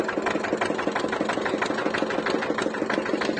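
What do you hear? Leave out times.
Boat engine running steadily with a fast, even beat.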